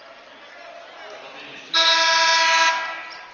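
Basketball arena horn sounding one steady, loud blast about a second long, a little past halfway through, over quiet gym ambience while play is stopped.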